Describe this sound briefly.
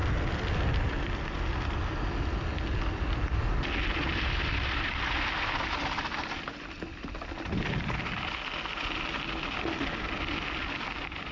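Wind buffeting the microphone of a camera on a bicycle riding fast downhill, a heavy rushing rumble mixed with the hiss of the tyres rolling over the road.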